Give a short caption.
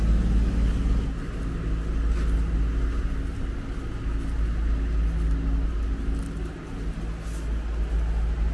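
A large vehicle engine idling.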